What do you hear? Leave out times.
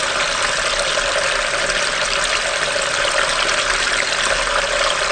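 Steady rain falling on leaves and wet ground, heard as a constant, even hiss.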